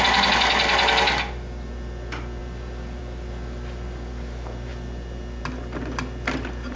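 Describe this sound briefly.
Vintage American Flyer model train's electric motor and gearing running with a fast, even whirr.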